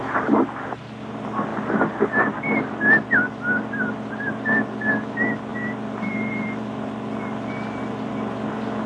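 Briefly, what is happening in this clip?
Someone whistling a short tune over a steady engine hum.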